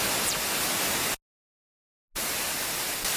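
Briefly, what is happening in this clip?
Three bursts of radio static with abrupt starts and stops, each carrying a faint whistle that sweeps quickly down in pitch: a fast radio burst signal rendered as sound.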